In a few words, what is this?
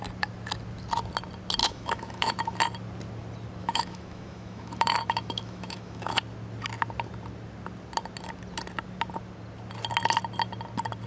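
seashell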